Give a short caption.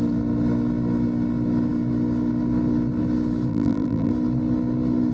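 Yamaha NMAX 155 scooter's single-cylinder four-stroke engine running through an aftermarket DS4 Daeng Sai4 ST1 muffler, holding steady revs at a cruise.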